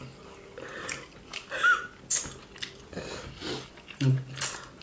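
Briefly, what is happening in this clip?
Close-miked chewing and wet mouth sounds of people eating wheat fufu and egusi soup by hand, with scattered short smacks and clicks.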